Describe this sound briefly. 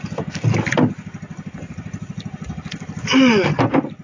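Small engine on a fishing boat running steadily with a fast, even putter.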